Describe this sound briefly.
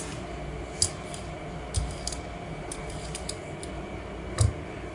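Hand brayer rolled back and forth over a gel printing plate to spread paint.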